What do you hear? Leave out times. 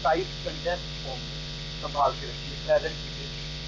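A steady electrical mains hum runs under a man speaking in short, separate phrases.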